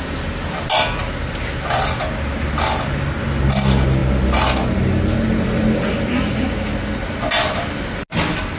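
Scattered sharp clicks and knocks of metal tow-bar parts and tools being handled, the loudest about a second in, with a low hum of voices or machinery in the middle.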